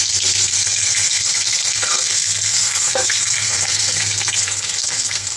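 Egg pieces frying in hot oil in a karahi, a steady crackling sizzle, while a spatula turns and scrapes them in the pan. One sharp click stands out a little after three seconds in.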